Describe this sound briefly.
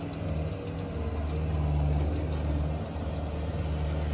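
Cat 289C compact track loader's diesel engine running steadily as the machine drives and turns.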